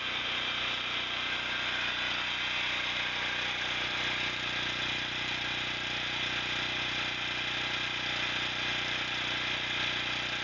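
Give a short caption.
The 9 HP Briggs & Stratton Vanguard OHV single-cylinder engine of a 5000-watt portable generator, running steadily at one constant speed shortly after a cold start.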